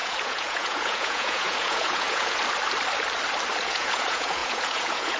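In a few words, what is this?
stream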